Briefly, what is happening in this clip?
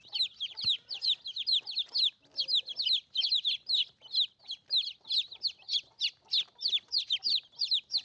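Chicks peeping.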